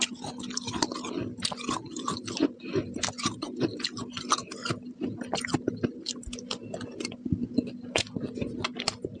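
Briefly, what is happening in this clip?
Close-up soft crunching of fluffy shaved ice (cotton ice) being chewed, a dense, irregular crackle of small crunches, over a steady low hum.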